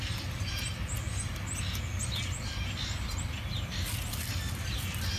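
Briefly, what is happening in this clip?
A mix of wild birds calling, many short chirps scattered throughout, over a steady low rumble.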